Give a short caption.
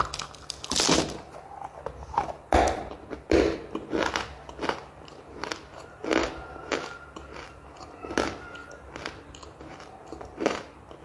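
Close-up biting and chewing of hard, dry, roasted black 'slate item' chunks: a long run of sharp crunches with grinding chews between them.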